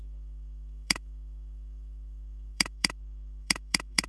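Computer mouse button clicking: one click, then a pair, then four quick clicks about four a second near the end, over a faint steady electrical hum.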